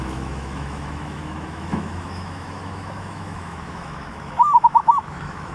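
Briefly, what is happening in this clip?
Zebra dove cooing.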